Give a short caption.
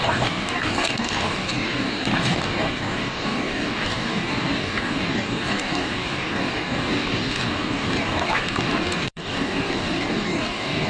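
Steady rushing of water pouring from a pipe into a trout pond, with a few short splashes and slaps from live trout being handled and flopping.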